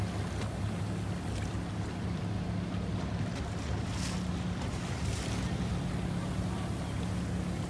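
Steady low drone of a small boat's engine running at slow speed on the water. Water noise and wind on the microphone run under it, with a couple of brief splashy surges about halfway through.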